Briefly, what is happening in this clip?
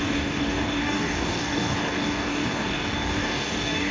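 EGO battery-powered leaf blower running steadily at its normal speed, not on turbo.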